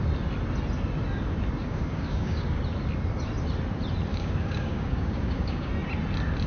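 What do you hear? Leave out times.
Outdoor ambience of many small birds giving short, high chirps scattered throughout, over a steady low rumble.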